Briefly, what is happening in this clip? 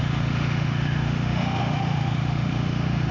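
Small petrol engine of a walk-behind garden tiller running steadily at an even pitch while the tiller works the soil.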